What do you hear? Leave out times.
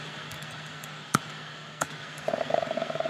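Computer keyboard typing, faint: two single key taps.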